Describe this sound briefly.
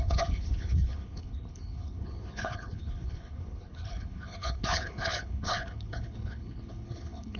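Handling noise from a freshly dug-up ashtray turned over in the hand.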